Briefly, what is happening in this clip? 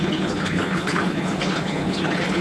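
Steady low hum in a kitchen.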